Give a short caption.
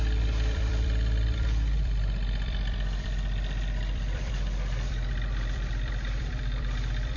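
Volvo Penta marine diesel engine started from cold: a click.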